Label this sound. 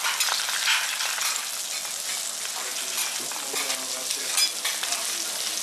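sizzling food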